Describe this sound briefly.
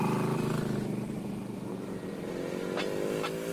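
Air-cooled motorcycles riding past one after another, each engine revving up as it pulls away, the pitch rising through the gears.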